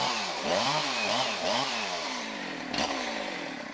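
Chainsaw cutting through the base of a large maple trunk, its engine pitch rising and falling several times in the first two seconds as it revs and labours in the cut. A short sharp knock about three seconds in, after which the saw runs steadier and softer.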